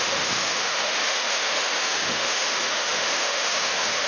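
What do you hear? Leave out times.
Waterfall and rocky stream rushing into a pool.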